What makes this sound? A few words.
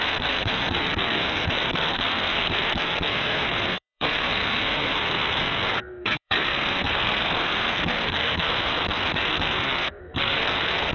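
static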